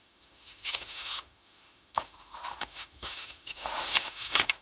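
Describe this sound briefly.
Stacks of round paper and card cutouts are being handled, shuffled and flicked through. The sound is a dense, irregular crisp paper rustling with many light ticks and taps.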